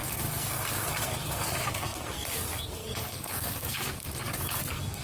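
Bicycle rolling on pavement: a steady low rumble with scattered clicks and rattles, the kind a freewheel and loose bike parts make.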